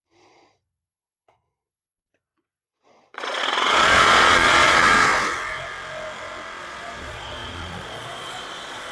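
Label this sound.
power tool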